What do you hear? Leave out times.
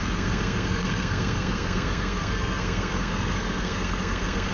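2004 GMC Sierra 3500 pickup engine idling steadily.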